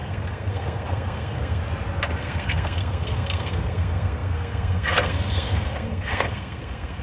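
A vehicle engine running with a steady low rumble, with a few sharp knocks about one and a half, four and a half and five and a half seconds in.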